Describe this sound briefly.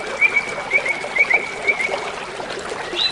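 Nature ambience: a steady rush of running water, with short phrases of quick, high chirping calls breaking in a handful of times.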